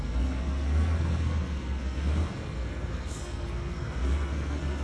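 Diesel engine of a Mitsubishi Fuso dump truck running as the truck drives slowly across the yard: a deep rumble that swells and eases. A brief hiss comes about three seconds in, and the sound cuts off suddenly near the end.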